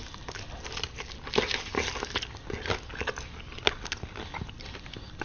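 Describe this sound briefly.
Crispy fried chicken being bitten and chewed: quiet, irregular crunches and crackles of the fried breading.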